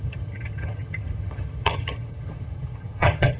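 Eggs cracked against the rim of a ceramic bowl: one sharp knock about one and a half seconds in, then three quick knocks near the end.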